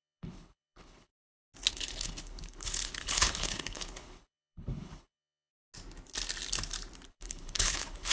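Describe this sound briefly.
Foil wrappers of Topps Chrome Formula 1 trading card packs being torn open and crinkled, with the cards slid out and handled. The sound comes in a string of short crackly bursts with complete silence between them.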